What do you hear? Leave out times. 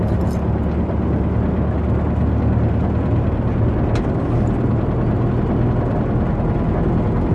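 Steady engine and road rumble from inside a moving minibus, with a few faint rattles and clicks.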